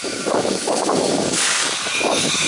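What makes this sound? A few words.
steam locomotive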